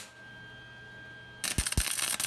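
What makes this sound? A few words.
welder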